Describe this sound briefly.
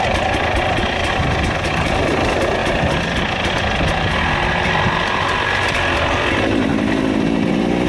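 Two-stroke enduro dirt bike, a Husqvarna TE 300i, running under load along a trail, its revs rising and falling with the throttle.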